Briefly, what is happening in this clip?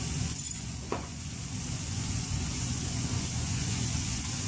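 Grated tomato, garlic and chicken frying in hot olive oil in a steel paella pan, sizzling steadily over a constant low hum.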